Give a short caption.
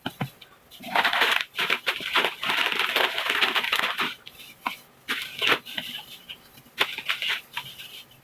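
The plastic wrapper of a graham cracker pack crinkling in long spells as crackers are pulled out and laid in a plastic tub, along with the rustle of a plastic food-prep glove.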